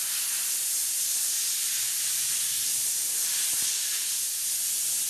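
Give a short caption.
Spray gun running on compressed air, hissing steadily as it sprays spray-on chrome onto a motorcycle fuel tank, with a few short knocks along the way.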